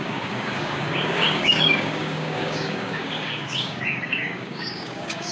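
Small birds chirping: scattered short, high chirps over a steady low background hum, loudest a little under one and a half seconds in.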